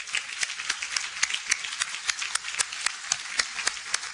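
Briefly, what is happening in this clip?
Audience applauding.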